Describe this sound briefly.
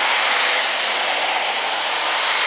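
A passing vehicle.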